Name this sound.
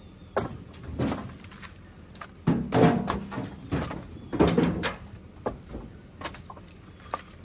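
firewood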